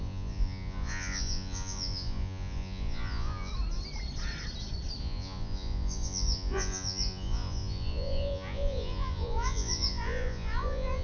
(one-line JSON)
{"date": "2021-05-15 08:50:00", "description": "08:50 Berlin, Buch, Mittelbruch / Torfstich 1 - pond, wetland ambience\nlate morning ambience", "latitude": "52.65", "longitude": "13.50", "altitude": "57", "timezone": "Europe/Berlin"}